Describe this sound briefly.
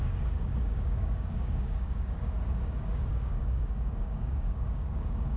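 2011 BMW 135i's N55 turbocharged inline-six running at speed, heard from inside the cabin as a steady, loud drone mixed with heavy road and wind noise.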